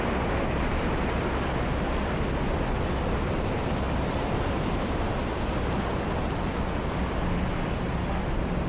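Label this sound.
ocean waves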